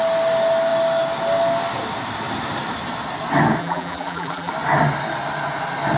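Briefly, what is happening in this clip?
Steam hissing from SECR H class tank locomotive No. 263.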